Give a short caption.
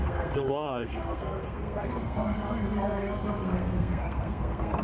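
Vintage touring car's engine running at low speed as the car rolls slowly past, a steady low rumble, with people talking all around.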